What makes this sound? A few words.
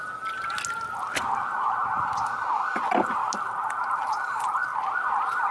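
siren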